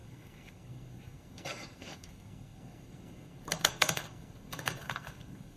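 Soft-boiled egg's shell tapped and cracked against the countertop: two quick clusters of sharp clicks about a second apart. A soft rustle of salad leaves comes before them.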